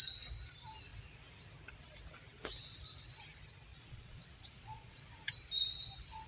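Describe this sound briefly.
Outdoor ambience: a high, steady insect hiss.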